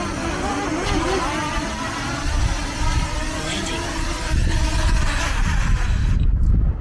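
DJI Mini 2 drone's propellers buzzing as it descends and touches down, with wind rumbling on the microphone. The buzz cuts off about six and a half seconds in as the motors stop on the ground.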